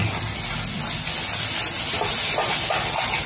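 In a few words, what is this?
frying food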